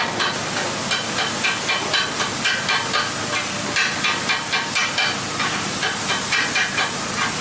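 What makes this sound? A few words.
spatula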